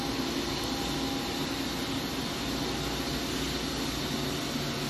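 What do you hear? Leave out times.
Heavy CNC lathe running, a steady machine hum with constant tones and no strokes or knocks.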